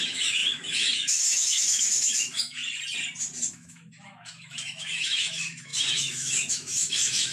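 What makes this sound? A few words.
budgie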